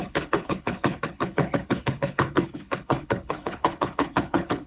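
A felting needle stabbing repeatedly through loose blue wool fibres and a felt backing into a foam pad, a quick, even tapping about six or seven times a second as the fibres are felted in.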